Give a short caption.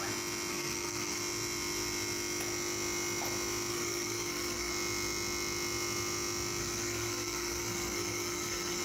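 Relay in an elevator controller panel buzzing steadily. The buzz points to low coil voltage: the new transformer's 110 V output is giving only about 101 V, and the voltage needs raising to quiet it.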